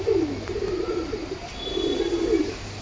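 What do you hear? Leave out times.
Highflyer tumbler pigeons cooing, low rolling coos repeating almost without a break.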